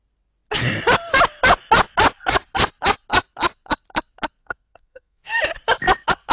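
A woman laughing loudly in rapid, evenly spaced bursts of about four a second that trail off, then a second fit of laughter after a short pause.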